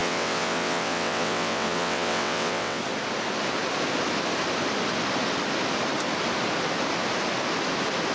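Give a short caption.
The Aare river rushing through a narrow rock gorge.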